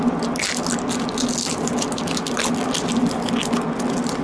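Foil Magic: The Gathering Alliances booster-pack wrapper crinkling in quick crackly bursts as it is handled and opened by hand, dying down after about three seconds.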